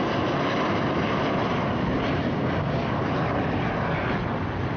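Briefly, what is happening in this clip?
A McDonnell Douglas twinjet airliner with rear-mounted engines climbing away overhead after takeoff. Its jet engines make a loud, steady rushing noise.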